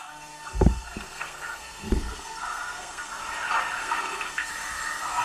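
Water sloshing and splashing in a small underwater air pocket, with two low thumps about a half and one and a half seconds in and small drips and splashes after. A steady rush of air, like a regulator venting, cuts off just as it begins.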